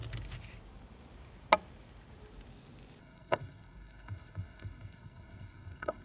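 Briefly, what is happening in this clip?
Slices of cheese set down with a knife onto caul fat on a wooden board: a few sharp clicks and taps over soft handling sounds.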